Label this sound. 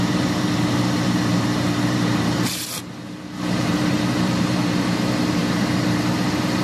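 cordless drill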